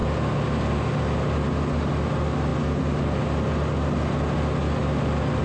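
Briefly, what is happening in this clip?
A farm tractor engine running steadily under way.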